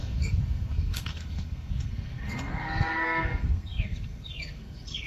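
A cow lowing: one drawn-out moo about two seconds in, lasting just over a second. The cattle are calling to be fed whey at feeding time. Over the second half, a bird gives short falling whistles about every half-second.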